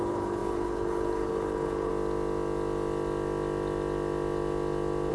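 Portable oxygen infusion unit's airbrush compressor running with a steady hum.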